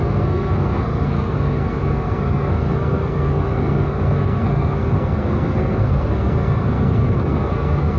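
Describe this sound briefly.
Mercedes-Benz Tourismo coach's diesel engine heard on board, running steadily on the road.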